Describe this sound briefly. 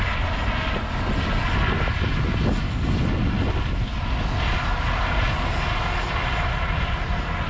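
Steady engine drone with several held tones, over a heavy low rumble.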